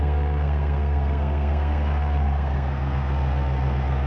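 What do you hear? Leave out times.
Paramotor engine and propeller running steadily in flight, its pitch wavering slightly now and then.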